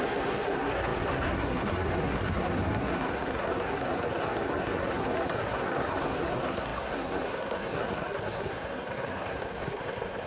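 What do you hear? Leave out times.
Engine-driven air-blast crop sprayer running steadily, its engine and fan blower driving the spray mist.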